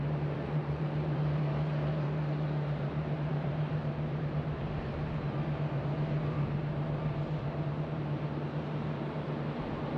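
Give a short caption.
Jet airliner engines running, loud and steady throughout.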